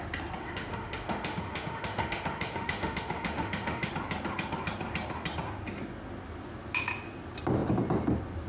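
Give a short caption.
Teaspoon stirring coffee in a mug.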